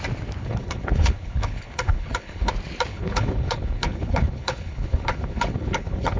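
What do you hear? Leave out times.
Wind buffeting the microphone in a low rumble.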